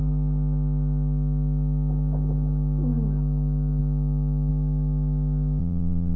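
Steady electrical mains hum: a low, unchanging buzz with a row of higher overtones, carried through the recording.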